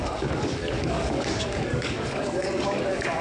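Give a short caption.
Indistinct voices of several people talking and calling out at once on the pitch side, with a few short sharp knocks among them.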